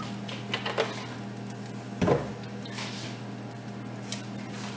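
Glass olive-oil bottle knocking as it is handled and set down on a stone countertop; the loudest knock comes about two seconds in, with lighter taps around it. A steady low electrical hum runs underneath.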